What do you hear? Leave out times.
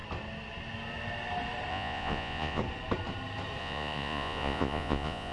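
Coupled 225-series and 223-series electric multiple-unit train pulling out of a station and running past: the motor whine slowly rises in pitch as it gathers speed. The wheels clatter over rail joints throughout.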